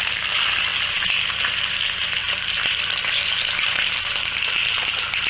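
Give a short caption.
Whole gutted dab sizzling as it fries in a frying pan.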